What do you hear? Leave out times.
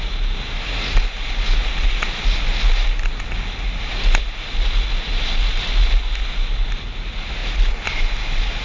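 Wind buffeting the microphone of a camera on a downhill mountain bike tearing down a dirt trail, over a constant clatter of small ticks and knocks from the tyres on dirt and stones and the bike rattling.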